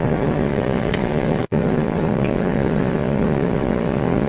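Steady low droning hum with an even hiss over it, with a split-second dropout to silence about one and a half seconds in.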